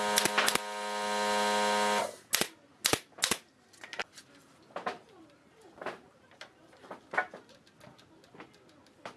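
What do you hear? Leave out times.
Wooden boards knocking and clicking against a pine frame as they are set in place by hand.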